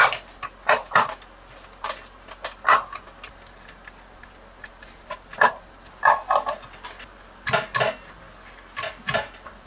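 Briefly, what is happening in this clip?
Scattered small clicks and taps of handling.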